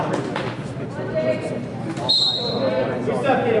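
Referee's whistle blown once, about two and a quarter seconds in: a short, shrill, steady blast that fades out and starts the wrestling bout. Voices in the gym carry on under it.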